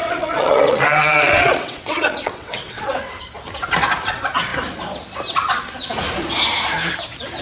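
A bleat from the sheep and goats, long and wavering, near the start, then hens clucking and scattered scuffs and footsteps in the dirt.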